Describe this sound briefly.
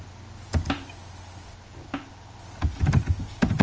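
Computer keyboard keystrokes and mouse clicks: irregular single clicks, with a few quick runs of keystrokes and some duller knocks on the desk. A steady low hum sits underneath.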